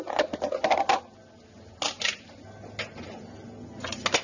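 A utensil clinking and scraping against a stainless-steel pot as rice is scooped out. The knocks come in a quick cluster in the first second, then a few scattered ones after.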